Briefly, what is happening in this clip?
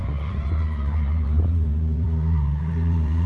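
Drift cars sliding with tyres screeching and engines revving.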